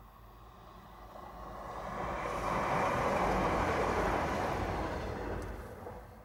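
A Class 170 Turbostar diesel multiple unit passes over the level crossing. Engine and wheel-on-rail noise swell over a couple of seconds, are loudest in the middle, and fade away near the end.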